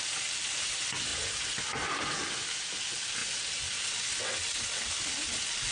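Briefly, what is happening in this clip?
Food sizzling steadily in a frying pan on a gas burner.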